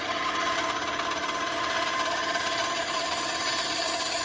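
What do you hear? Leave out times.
Bench band saw running and cutting aluminum angle stock, a steady whine with a rasping cut.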